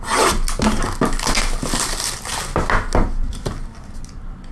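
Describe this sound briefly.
Hands tearing and crinkling the wrapping and packaging of a sealed hockey card hobby box.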